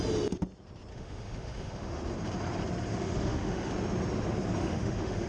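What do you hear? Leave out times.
Formula SAE race car driving hard on track, heard from onboard: its drive note rises and falls in pitch again and again as it speeds up and slows through corners, over steady tyre and road noise.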